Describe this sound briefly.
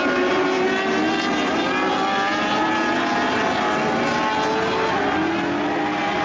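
Several Lightning sprint cars' engines running hard together around a dirt oval, their pitches rising and falling as they rev through the turns.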